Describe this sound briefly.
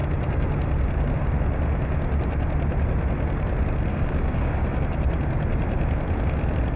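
A steady engine drone with a low hum, unchanging throughout.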